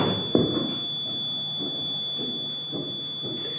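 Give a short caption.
Two heavy knocks or thumps on a wooden stage.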